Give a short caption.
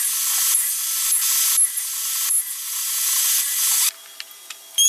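Table saw cutting box-joint fingers into a wooden board, pass after pass.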